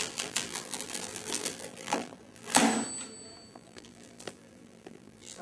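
Manual typewriter being typed on: a fast run of key clacks, then a louder clack about two and a half seconds in with the bell ringing after it, then a few scattered key strikes.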